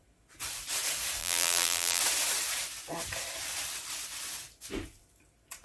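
Thin plastic food bag rustling and crinkling loudly for about four seconds as it is opened and handled. It ends with a couple of short knocks.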